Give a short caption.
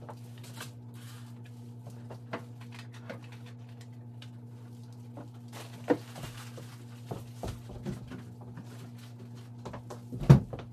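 Kitchen items being handled and set down during cleaning: scattered clinks and knocks.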